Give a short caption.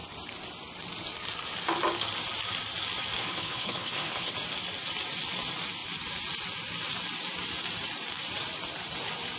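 Marinated chicken pieces sizzling on a hot ghee-greased grill pan, a steady frying hiss.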